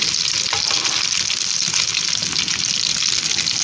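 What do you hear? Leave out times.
Egg-coated chicken shami kababs shallow-frying in hot oil in a black frying pan: steady sizzling with frequent crackling pops.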